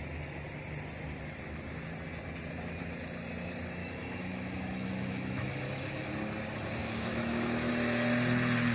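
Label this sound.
tractor engine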